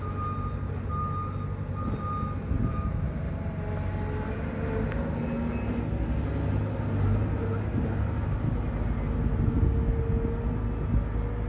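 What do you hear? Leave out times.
Caterpillar 914K wheel loader's diesel engine running as the loader drives.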